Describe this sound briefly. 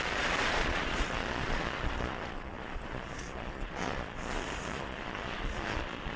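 Heavy wind buffeting on a helmet-mounted camera's microphone while riding a polo pony at speed, a dense rumbling roar that swells and dips.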